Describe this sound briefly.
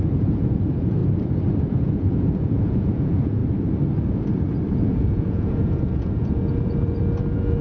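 Boeing 767-300 jet during its landing rollout, heard from a cabin window seat: a loud steady roar of engines and rushing air.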